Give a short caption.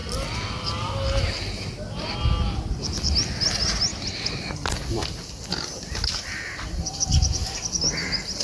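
Water buffalo yard sounds: soft clicks.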